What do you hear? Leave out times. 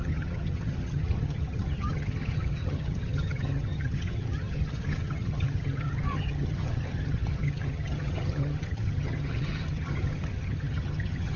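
Hands pulling water plants and working in the water beside a wooden boat.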